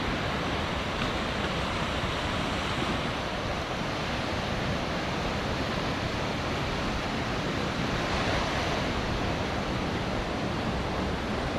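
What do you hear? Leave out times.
Steady rush of ocean surf breaking on a sandy beach, with wind rumbling on the microphone.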